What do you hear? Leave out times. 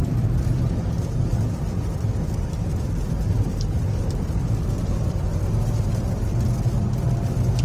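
Steady low road rumble heard from inside a car travelling at highway speed: tyre and engine noise.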